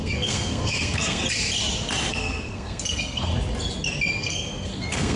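Sports shoes squeaking on an indoor badminton court floor in many short, high chirps as the players move. There are a couple of sharp racket hits on the shuttlecock, about one and a half seconds in and near the end.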